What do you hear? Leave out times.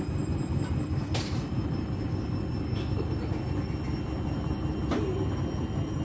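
Beko front-loading washing machine washing a heavy load of jackets and a blanket: a steady low rumble of the turning drum and sloshing suds, with a few sharp knocks as the tumbling load strikes the drum.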